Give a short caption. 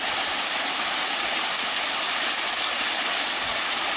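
Steady, even rushing hiss of running water.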